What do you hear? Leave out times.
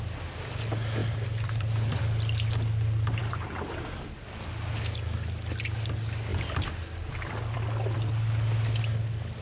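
Canoe moving through fast river water: water rushing and splashing against the hull.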